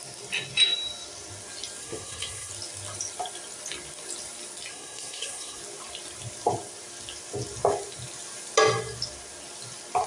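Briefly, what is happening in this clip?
Sliced onion frying in hot oil in a non-stick wok, a steady sizzling hiss.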